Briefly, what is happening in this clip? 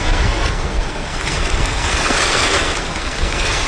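Wind buffeting the microphone over water lapping at the shore, the noise swelling a couple of times.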